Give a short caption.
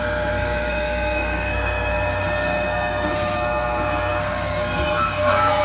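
Corded electric hair clippers running with a steady buzz while cutting hair, held against the head.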